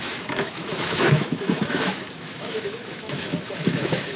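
Plastic wrapping crinkling and rustling in irregular bursts as it is handled and pulled off.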